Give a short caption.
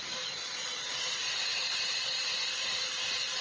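Handheld vacuum cleaner running steadily while it vacuums carpet: a constant motor whine over rushing air.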